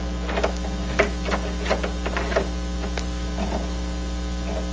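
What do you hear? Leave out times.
Steady electrical hum.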